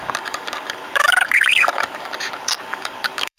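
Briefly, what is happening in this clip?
Pet budgerigar chattering and warbling close to the microphone in several short bursts of quick, wavering chirps, with scattered small clicks in between.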